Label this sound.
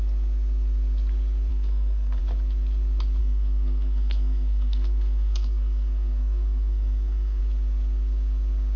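computer keyboard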